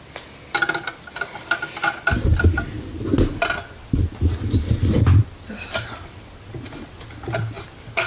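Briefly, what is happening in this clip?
Metal tools and transmission parts clinking and knocking as they are handled on the dual-clutch gearbox.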